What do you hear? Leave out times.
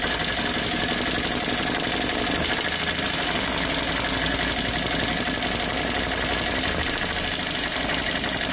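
HighTex MLK500-2516 programmable pattern sewing machine running at speed, sewing a stitch pattern through thick safety-harness webbing with heavy thread: a steady fast mechanical clatter.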